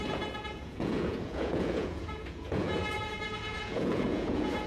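New Year's Eve din: firecrackers banging about once a second, over a steady blaring of horns.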